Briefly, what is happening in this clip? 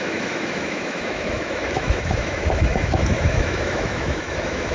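Rain falling steadily and growing louder as the shower builds into a downpour.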